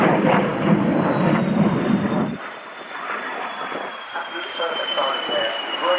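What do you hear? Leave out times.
Fighter jet engines.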